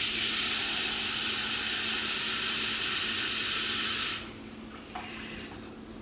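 Kitchen tap running steadily for about four seconds, filling a glass measuring cup with water, then shut off.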